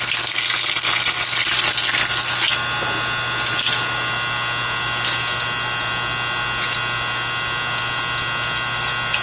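A man urinating onto dry leaves: the stream splashes steadily for about three seconds, then stops suddenly. After that only a steady electrical hum is left, with a few faint clicks.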